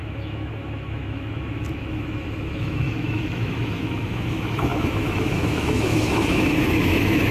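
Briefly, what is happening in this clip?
Red DB regional diesel multiple unit pulling into the station: a steady engine drone with wheel and rail noise, growing steadily louder as the train approaches and passes close by.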